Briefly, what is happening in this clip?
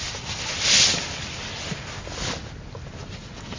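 Cloth rustling and swishing as clothes are pushed into a fabric pillowcase.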